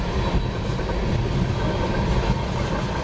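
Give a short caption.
Horn of a Union Pacific GE AC44CW freight locomotive sounding for a grade crossing, several notes together.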